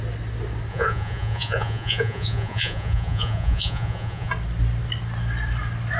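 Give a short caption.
Scattered light clicks and taps from the frying pan as fried pieces are turned with chopsticks.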